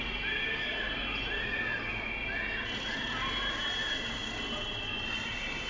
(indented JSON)
{
  "title": "cologne, tunnel, trankgasse - cologne, tunnel, trankgasse, demonstration parade of kindergarden caretaker",
  "date": "2009-06-19 12:15:00",
  "description": "in the tunnel - demonstration parade of kindergarden care taker\nsoundmap d: social ambiences/ listen to the people in & outdoor topographic field recordings",
  "latitude": "50.94",
  "longitude": "6.96",
  "altitude": "55",
  "timezone": "Europe/Berlin"
}